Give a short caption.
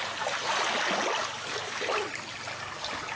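Small waves lapping onto a sandy beach, washing in and splashing at the water's edge in a few surges.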